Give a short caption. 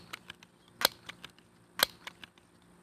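Crosman 1377 multi-pump air pistol being pumped up for a 10-pump shot.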